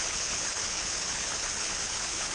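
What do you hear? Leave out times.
A small waterfall cascading over limestone ledges into a pool: a steady rushing hiss of falling water.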